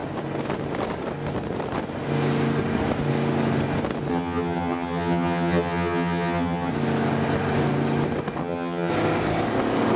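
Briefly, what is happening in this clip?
Raider 26 powerboat's 460 cubic-inch Ford big-block V8 running hard at speed, heard from on board, with wind buffeting the microphone.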